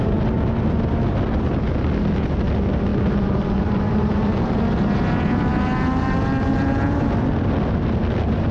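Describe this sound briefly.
Race car engine heard from on board at racing speed.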